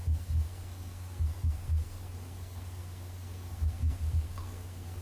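Computer keyboard keys pressed repeatedly for undo (Ctrl+Z), heard as dull low thumps in three quick clusters of about three taps each, with a couple of lighter clicks, over a steady low hum.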